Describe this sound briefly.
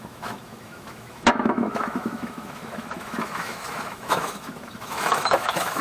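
Clothing rubbing against the microphone of a carried camera, with footsteps and knocks on wooden decking.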